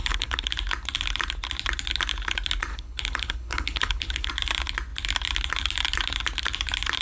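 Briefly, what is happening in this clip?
Fast, continuous typing on a Duck Orion V2.5 mechanical keyboard: a dense stream of keystroke clacks from lubed Cherry Hyperglide MX Black linear switches in an aluminum plate, under GMK doubleshot ABS keycaps.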